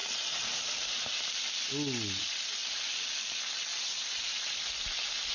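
Dogfish shark medallions sizzling steadily in hot oil in a cast-iron skillet as they are turned with a spatula.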